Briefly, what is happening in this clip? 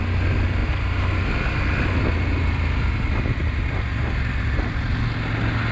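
Husqvarna Norden 901's parallel-twin engine running steadily under way on a dirt track, with wind buffeting the microphone.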